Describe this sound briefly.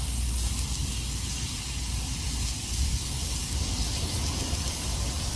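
Meat sizzling steadily in a frying pan on an outdoor grill, a soft even hiss over a low steady rumble.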